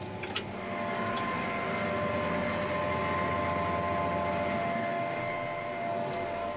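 Big Bud tractor's diesel engine running under load while pulling a seeding toolbar, with a steady whine over it. A cab door latch clicks open about half a second in, letting the engine noise in louder, and the door knocks shut about six and a half seconds in, muffling it again.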